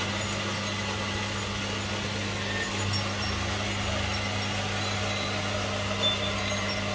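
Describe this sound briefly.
A steady low mechanical hum over a faint even hiss, unchanging throughout.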